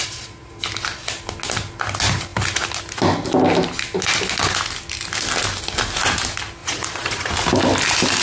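Clear plastic shrink-wrap crinkling and crackling as it is handled and pulled off a boxed pack of bottles, in irregular bursts of sharp crackles, busier in the middle and near the end.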